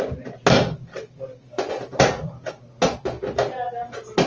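Hand tools working at the sheet-metal back of an electric range: a screwdriver and fingers making a string of irregular sharp clicks and knocks on the metal panel, the loudest about a second in.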